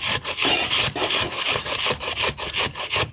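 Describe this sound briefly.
Rapid, rhythmic dry rasping and rubbing from hands working seasoning over raw chicken pieces in an aluminium bowl, with a few short breaks.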